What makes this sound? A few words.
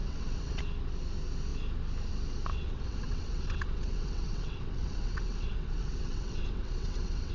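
wind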